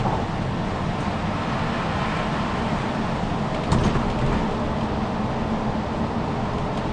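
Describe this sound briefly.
Inside a moving city bus.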